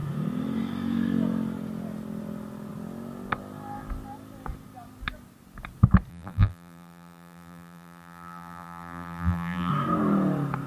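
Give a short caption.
Motorcycle engines running on the road, their pitch rising and falling as they pass.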